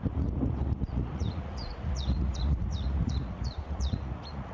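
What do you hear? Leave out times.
Low, irregular thudding and rumbling, the loudest sound.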